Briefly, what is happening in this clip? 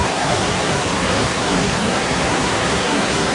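Narmada River gushing over rocks in white-water rapids: a steady, even rush of water.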